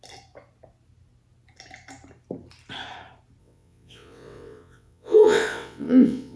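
A woman sipping and swallowing iced tea, with small mouth and glass sounds, then two short wordless vocal sounds about five seconds in, the first the loudest.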